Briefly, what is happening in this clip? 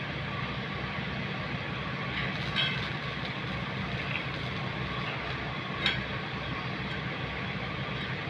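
A steady machinery drone with a low hum.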